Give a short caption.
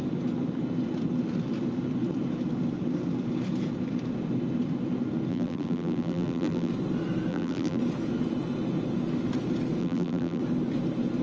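Cabin noise inside a Boeing 777-200 airliner in flight: the steady, low drone of the engines and the airflow past the fuselage, with a constant hum and a few faint clicks.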